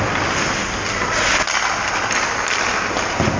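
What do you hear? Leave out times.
Ice hockey skates scraping and carving on the rink, in surges, with sharp knocks of sticks and pucks several times.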